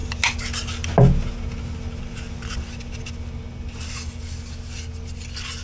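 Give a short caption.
A fixed-blade knife and its Kydex sheath being handled: scattered sharp clicks, scrapes and rubbing as the blade is drawn and reseated in the sheath.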